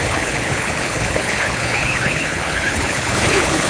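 Small waves washing in over pebbles and rocks at the water's edge, a steady wash of water. Faint voices are heard, and a person's voice starts near the end.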